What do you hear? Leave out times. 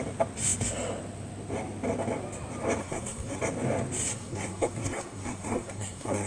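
Pencil writing on paper: faint, irregular scratches and small taps from the pencil strokes.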